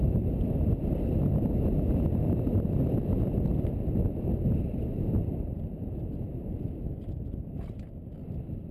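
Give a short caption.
Loud, steady wind rumble on a helmet-mounted camera's microphone, mixed with the tyre and trail rumble of a mountain bike rolling fast down a dirt singletrack.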